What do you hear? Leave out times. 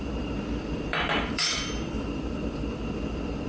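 A utensil clinking and knocking against a stainless steel wok as a dollop of coconut oil is dropped in. There are a few light clinks.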